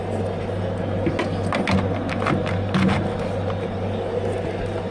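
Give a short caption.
Handling knocks and bumps as a DeLonghi espresso machine and its power cord are moved about on a mat.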